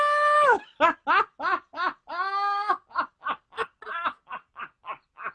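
A man laughing hard: a long high-pitched cry, then a run of short bursts of laughter, about four a second, broken by another drawn-out note about halfway through, trailing off toward the end.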